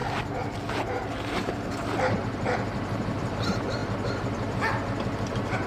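Dogs barking repeatedly in short, sharp calls, over a steady low engine hum.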